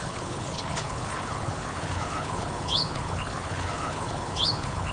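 Rural outdoor ambience: a steady low background hum with a bird giving a short rising chirp twice, about three seconds in and again near the end, and fainter bird notes between.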